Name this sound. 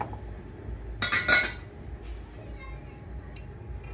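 pots and pans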